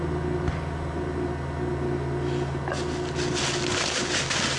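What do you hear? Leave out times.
Footsteps crunching and rustling through dry fallen leaves.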